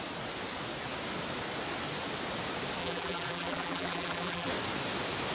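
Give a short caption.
Rushing mountain stream cascading over boulders.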